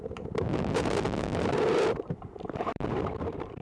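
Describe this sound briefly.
Water heard through a camera microphone held below the waterline: loud, muffled sloshing and gurgling that comes in swells, with a steady crackle of sharp clicks. It starts abruptly as the camera goes under.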